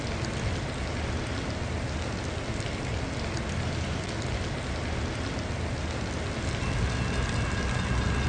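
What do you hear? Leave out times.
Steady hiss of light rain falling outdoors, with a low rumble underneath and two sharp ticks.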